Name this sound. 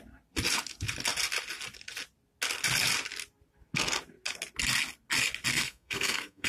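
Lego bricks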